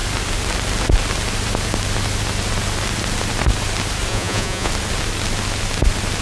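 Hiss and faint low hum of a 1935 optical film soundtrack, broken by three sharp pops about two and a half seconds apart.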